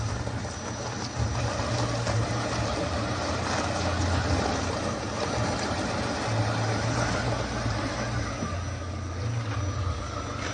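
Scale RC crawler's electric motor and gears whirring steadily as it creeps up a steep dirt-and-rock slope, over a constant background hum.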